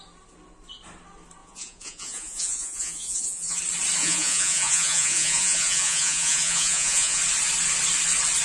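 A jet of water splashing into a plastic basin already full of water. It starts quietly about one and a half seconds in, swells, and from about three and a half seconds in runs as a steady, loud splashing rush.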